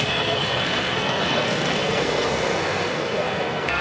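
Busy street noise: a steady rumble of traffic with a faint murmur of voices.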